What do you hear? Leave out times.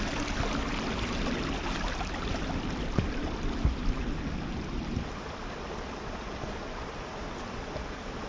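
Small woodland brook rushing over stones, a steady water noise.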